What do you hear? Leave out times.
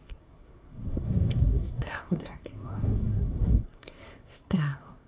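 Close-miked soft whispering by a woman.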